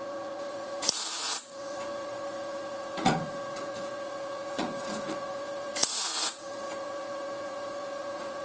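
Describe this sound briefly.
An ARCCAPTAIN MIG 200 MIG welder laying short tack welds on a thin sheet-metal patch panel.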